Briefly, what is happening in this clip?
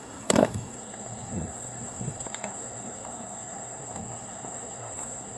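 Steady high-pitched chirring of an insect chorus, crickets or katydids.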